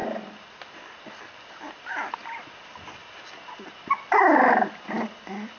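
A Sealyham terrier giving short growly barks and whines. There is one call right at the start, fainter ones around two seconds in, the loudest a little past the middle, and two short calls after it.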